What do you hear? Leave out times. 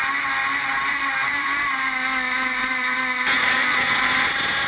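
Small two-stroke gas outboard engine of a radio-controlled F1 race boat running at high revs.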